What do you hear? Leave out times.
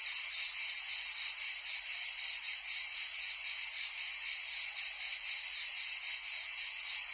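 Dense, steady high-pitched insect chorus: a continuous buzzing hiss with a fine rapid pulse.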